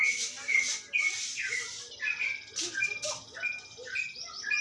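Caged songbird chirping, short high notes repeated about twice a second.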